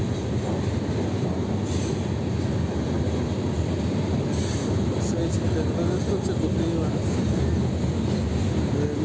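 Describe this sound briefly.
Freight train of gondola cars rolling past, a loud steady rumble of steel wheels on rail.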